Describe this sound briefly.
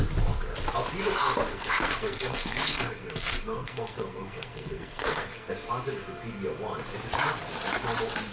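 Hands cutting open a cardboard trading-card box and sliding out and stacking its foil-wrapped packs: a run of irregular scrapes, crinkles and light knocks.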